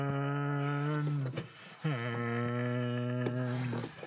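A man's voice holding two long, low, steady notes, like a hum or a drawn-out drone. The first note breaks off about one and a half seconds in, and the second starts about half a second later.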